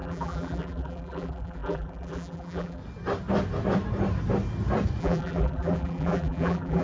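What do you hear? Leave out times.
Narrow-gauge steam locomotive pulling away: loud, regular exhaust chuffs with steam hiss, the beats quickening as it gathers speed.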